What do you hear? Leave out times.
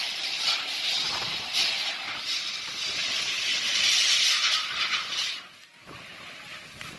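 Typhoon-force wind and heavy rain.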